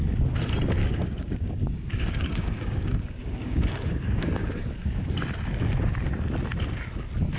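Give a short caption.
Wind buffeting the microphone and tyres rolling over a gravel trail as a mountain bike rides downhill, with frequent knocks and rattles from the bike going over bumps.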